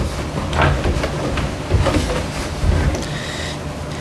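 A microfiber cloth damp with Armor All being rubbed over the plastic control panel and knobs of a Peavey RQ2310 mixing console: an irregular rubbing and scuffing, with a few louder scuffs about one, two and three seconds in.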